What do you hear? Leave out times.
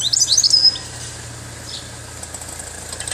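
European goldfinch singing.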